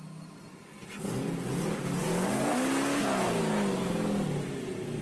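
Turbocharged Hemi V8 in a Ford F100 pickup running low, then revving up about a second in, its pitch rising to a peak near the middle and falling back as the throttle comes off.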